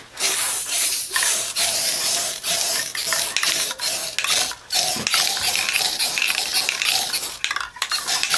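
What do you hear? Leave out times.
An aerosol spray-paint can shaken hard, its mixing ball rattling in fast runs, in between hissing sprays of paint. It breaks off briefly several times.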